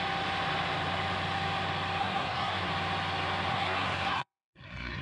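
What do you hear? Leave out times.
Motor grader's diesel engine running steadily as it drags its scarifier teeth through the dirt, heard close and loud.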